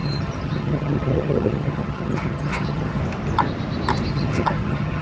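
A few sharp clicks in the second half from the fishing rod and reel as a jerkbait is twitched and reeled in, over faint steady wind-and-water noise. A bird chirps faintly near the start and again in the middle.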